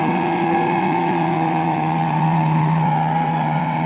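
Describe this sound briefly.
The Unimog's V8 engine running under load as the truck drags a brush pile on a rope, a steady engine note that wavers slightly in pitch.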